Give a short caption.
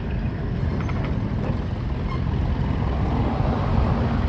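Truck diesel engine running low as the truck rolls slowly out.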